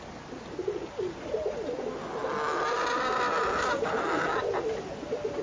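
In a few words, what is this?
pigeon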